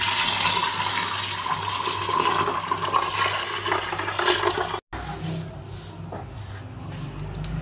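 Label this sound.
pouring liquid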